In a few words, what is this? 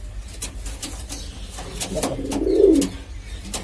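pigeon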